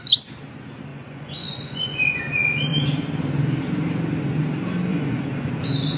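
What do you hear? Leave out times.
Oriental magpie-robin (kacer) singing loudly in bursts of rapid sweeping trills mixed with short whistled notes.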